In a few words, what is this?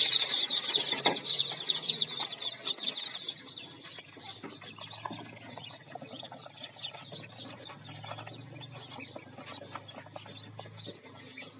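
chicks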